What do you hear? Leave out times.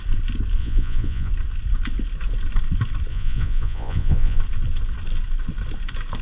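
Underwater sound picked up by a camera in a waterproof housing during a dive.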